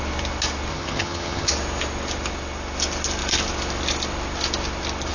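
Foil wrapper of a Knorr vegetable-and-herb stock cube being unwrapped by hand: scattered crinkles and sharp ticks, bunched together about two and a half to three and a half seconds in, over a steady low hum.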